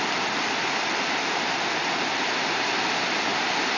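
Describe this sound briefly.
Rushing water of a waterfall: a steady, even hiss with no change.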